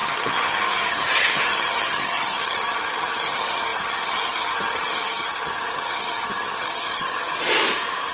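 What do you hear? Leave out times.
Electric heat gun blowing steadily, a fan whine over a rush of air, used to heat-shrink window tint film so the flat film conforms to the curved glass.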